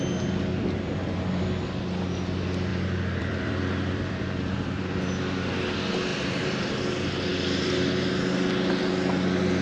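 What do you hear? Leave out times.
Steady engine drone, a low hum with several even tones held throughout.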